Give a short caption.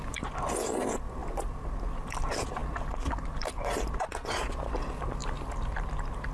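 A person chewing food close to a clip-on microphone: a run of wet mouth clicks and smacks.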